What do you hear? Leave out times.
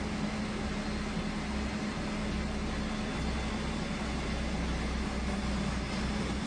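Heavy diesel engine running steadily.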